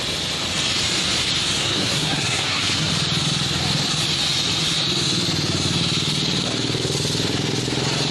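Compressed-air paint spray gun hissing steadily as it lays the final clear coat on a car fender, with a steady low motor hum underneath.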